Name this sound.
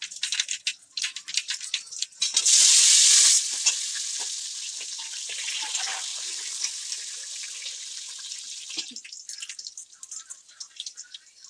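frying food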